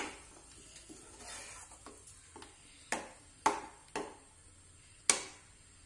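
A steel ladle stirring a thick curry in a stainless steel pan, with several sharp clinks of the ladle against the pan, the loudest near the middle and about five seconds in.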